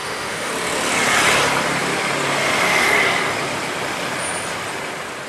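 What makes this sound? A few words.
road machine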